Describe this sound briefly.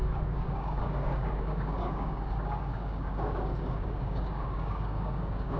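Loaded bulk cement tank wagons of a freight train rolling past on the rails: a steady rumble of steel wheels.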